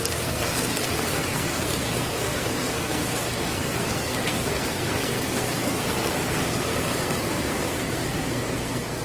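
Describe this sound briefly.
Hot tub with its jets running: water churning and bubbling over a steady low hum.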